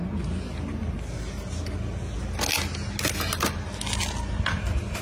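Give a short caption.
Cats eating dry kibble and wet food from plastic trays: crunching with a few sharp clicks.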